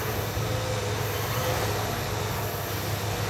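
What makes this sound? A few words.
excavator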